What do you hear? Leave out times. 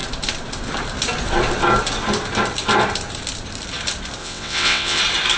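Wired meat-thermometer probes being handled: scattered small clicks, clatters and rustling as the probe cables are untangled and worked by hand.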